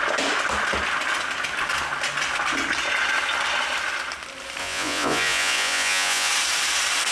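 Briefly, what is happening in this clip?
Eggs sizzling in hot oil in a stainless steel frying pan, with a couple of light knocks.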